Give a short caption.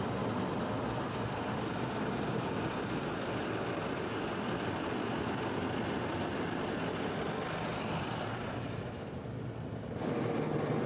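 Automatic car wash heard from inside the car's cabin: a steady rush of water spray and wash machinery over the bodywork and glass.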